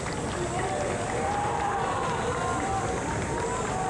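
Indistinct voices of several people talking at a distance, with one longer voiced call in the middle, over steady outdoor background noise.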